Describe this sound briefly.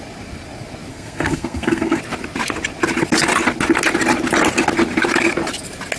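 Hands handling and slotting together the stiff die-cut pieces of a 3D model house kit.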